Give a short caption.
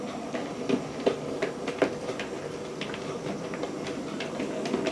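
OO gauge model Andrew Barclay 0-4-0 saddle tank locomotive running with a short train of open wagons. There is a steady whir of the small motor and rolling wheels.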